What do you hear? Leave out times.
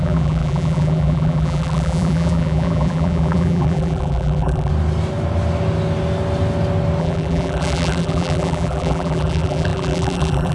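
Cat 304 mini excavator's diesel engine running steadily while it digs.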